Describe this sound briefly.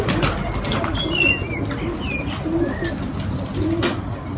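Tippler pigeons cooing over and over, with occasional wing flaps and small clicks.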